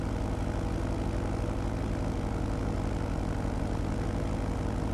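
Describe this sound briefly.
Paramotor's two-stroke engine and propeller running steadily under power, heard from the pilot's seat with wind rushing past.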